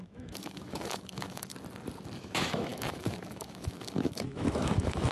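Close handling noise from gear right against a body-worn camera's microphone: rustling, scraping and sharp knocks. The knocks come thicker and louder in the last two seconds.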